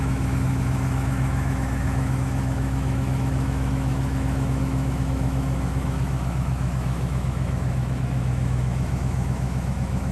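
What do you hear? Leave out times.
A classic car's engine idling steadily.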